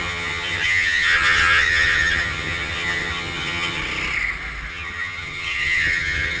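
Go-kart engine running at speed, heard from an onboard camera with wind rushing over the microphone. Two louder hissing stretches rise and fall, about half a second in and again about five seconds in.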